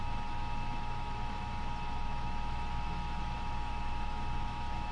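Steady electrical hum and hiss with a few thin, constant high whines: the background noise of the microphone and recording setup between narrated lines.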